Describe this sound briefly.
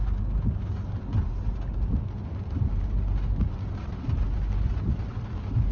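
2016 Toyota RAV4 driving over a rutted dirt forest track, heard from inside the cabin: a steady low road rumble with tyre noise and frequent small irregular thumps as the wheels and suspension take the bumps.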